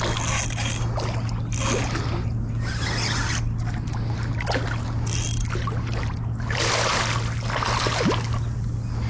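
A hooked redfish thrashing and splashing at the water's surface in several short bursts, the loudest near the end, over a steady low hum.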